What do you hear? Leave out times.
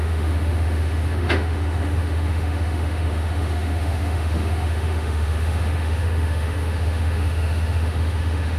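Diesel engine of a Caterpillar 320 GC excavator running steadily as it loads soil into a dump truck.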